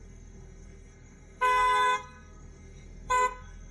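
Car horn honking: one blast of about half a second some one and a half seconds in, then a short toot about a second and a half later.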